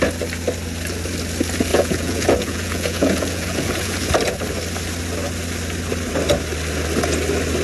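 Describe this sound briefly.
Shacman dump truck's diesel engine revving up and running hard as the tipper raises its bed.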